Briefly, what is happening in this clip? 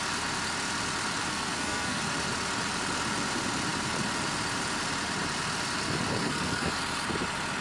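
A 2000 Case 580L backhoe's four-cylinder diesel engine running steadily.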